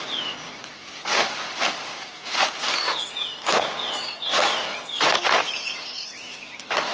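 Crisp snapping, crunching and rustling of leafy mustard greens as they are picked and packed into a woven bamboo back basket, in irregular strokes about every half second to a second. Birds chirp faintly in the background.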